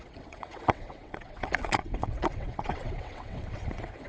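Sneakers scuffing and tapping on lakeshore boulders as someone climbs over them: a run of short sharp clicks, most of them bunched in the middle, over a steady wash of lapping water and wind on the microphone.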